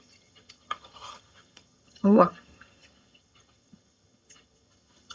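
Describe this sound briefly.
Handling of a collapsible pop-up camping lantern, ending in two sharp plastic clicks as it is pushed shut.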